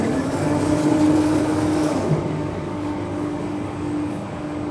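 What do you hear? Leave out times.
Steady electric hum of a 160-ton CNC hydraulic press brake's pump motor running at rest.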